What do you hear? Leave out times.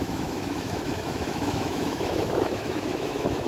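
Surf breaking and washing up a sandy beach, a steady rushing noise.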